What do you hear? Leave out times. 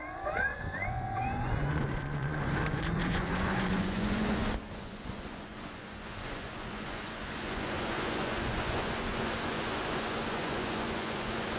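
Radio-controlled model airplane's motor and propeller, heard from a camera on board: after a few clicks.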